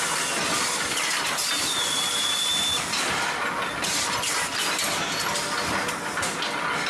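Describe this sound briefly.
Induction bar-heating line in a forging shop running: steady loud machine noise and hiss with frequent clanks of steel bars.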